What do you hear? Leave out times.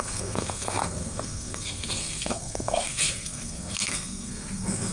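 Plastic screw cap being twisted off a jar of turmeric powder: a run of small clicks and scrapes.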